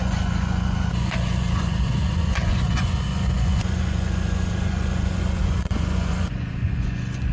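Kitchen knife slicing boiled beef heart on a cutting board, giving a few sharp knocks of the blade against the board in the first three seconds, over a steady low hum.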